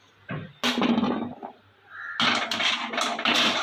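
A metal mesh strainer knocking and scraping against a steel pot as blanched cauliflower florets are lifted out of the hot water and tipped onto a plate. The clatter comes in two bursts about a second and a half apart, the second longer and louder.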